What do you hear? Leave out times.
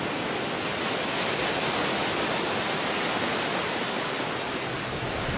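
Ocean surf breaking and washing over a rocky shore.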